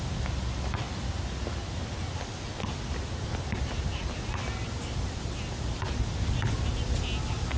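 A basketball bouncing on a hard outdoor court: six sharp smacks at uneven intervals, as the ball is dribbled and shot, over a steady low rumble.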